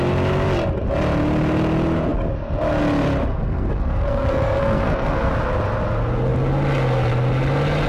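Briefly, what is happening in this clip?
2020 Chevrolet Camaro SS V8 exhaust heard right at the tailpipe while driving, loud and continuous. Its pitch rises and falls repeatedly as the paddle-shifted automatic is run down through the gears to first, with the revs climbing at each downshift.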